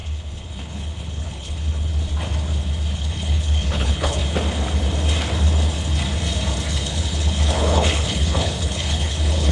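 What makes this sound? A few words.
sound effect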